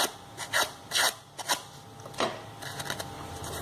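Crepe-paper petal being curled by drawing its top edge over a scissor blade: four short scraping strokes in quick succession, then a single sharp click a little past halfway, followed by faint paper rustling.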